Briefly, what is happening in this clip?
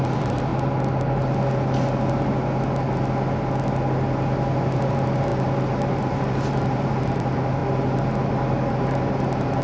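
Wood lathe running with a steady hum.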